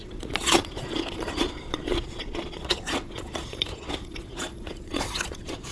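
Chewing a mouthful of crispy-breaded Popeyes fried chicken: many small, irregular crunches of the fried coating, with a louder crunch about half a second in.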